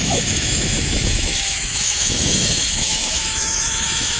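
Zip-line trolley running along the steel cable with a steady whirring hiss, mixed with wind buffeting the microphone as the rider slides down the line.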